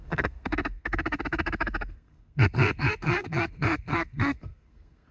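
Mallard-style quacking: a fast run of short, clipped quacks, then a series of about eight louder drawn-out quacks that fade toward the end, the pattern of a mallard hen's chatter and greeting call.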